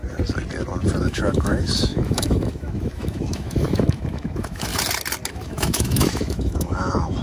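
Indistinct background voices over a low wind rumble on the microphone, with small diecast toy cars clicking and rattling against each other as they are picked out of a plastic bin, most clearly about four and a half seconds in.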